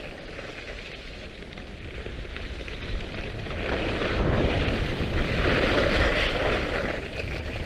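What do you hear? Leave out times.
Wind rushing over the microphone and skis scraping and carving over icy, hard-packed snow during a fast downhill run.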